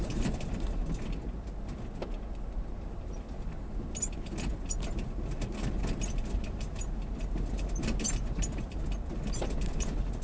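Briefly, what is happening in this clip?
Cabin noise of a Lexus GX460 driving over beach sand: a steady low rumble of engine and tyres, with light rattles and ticks scattered throughout.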